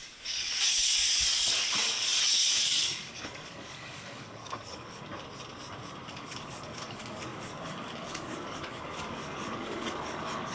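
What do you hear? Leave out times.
Steam hissing from the small narrow-gauge saddle-tank steam locomotive Brown Bear, a replica of an 1905 Bagnall, with its cylinder drain cocks venting.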